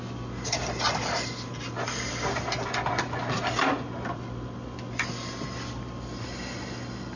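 Cardboard packaging being handled and opened, rustling and sliding in short spells, with one sharp snap about three and a half seconds in and a smaller click a little later.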